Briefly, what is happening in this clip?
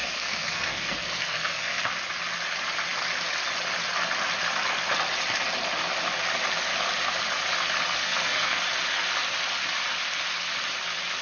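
Two whole mojarra fish frying in hot oil in a frying pan: a loud, steady sizzle as they are turned with metal tongs.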